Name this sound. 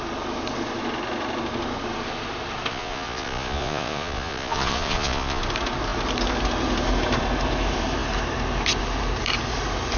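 vehicle engine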